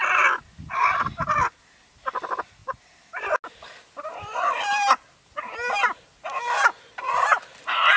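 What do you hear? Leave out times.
Chicken squawking and clucking over and over, a string of loud separate calls, while it is held down by hand.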